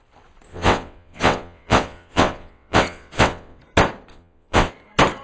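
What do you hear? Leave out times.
Rapid handgun fire in a practical shooting stage: about forty shots, mostly in quick pairs.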